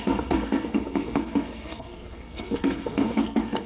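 Leaf-wrapped tamales being packed by hand into an aluminium pot: quick rustling and crackling of the wrapping leaves with light knocks, in two bunches with a short lull about halfway.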